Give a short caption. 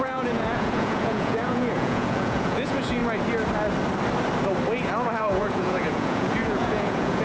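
Warehouse conveyor machinery running steadily, with voices talking over it.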